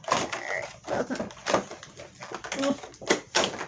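Clear plastic wrapping crinkling and crackling in irregular bursts as it is handled and pulled off a boxed planner.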